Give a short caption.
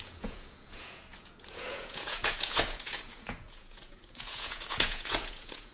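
Foil wrappers of 2019 Bowman's Best baseball card packs crinkling and tearing as the packs are torn open by hand, in irregular bursts with short quieter gaps between them.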